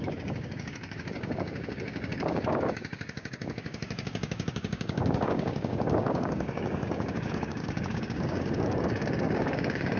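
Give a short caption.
A motor vehicle's engine running on the road nearby, mixed with wind buffeting the microphone.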